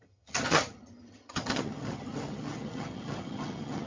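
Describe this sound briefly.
Canon i-SENSYS LBP6670dn laser printer going through its power-on initialization: a string of clicks and clunks from its mechanism.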